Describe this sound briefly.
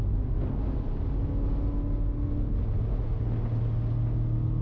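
Race car engine heard from inside the cabin at speed on a track.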